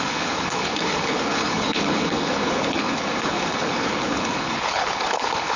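Small wood campfire under a billy can crackling, with a few sharp pops over a steady soft hiss. A cluster of soft knocks comes near the end.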